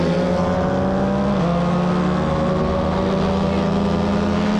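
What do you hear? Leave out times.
Tuned single-cylinder 150 cc motorcycle engine at full throttle.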